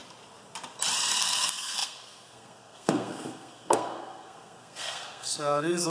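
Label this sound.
power drill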